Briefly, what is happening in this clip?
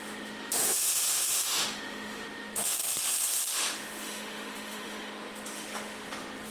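Arc welding on steel tube.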